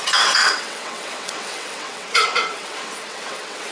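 Metal kitchen utensils clinking against an aluminium kadai: a quick run of ringing clinks in the first second, and two more about two and a half seconds in.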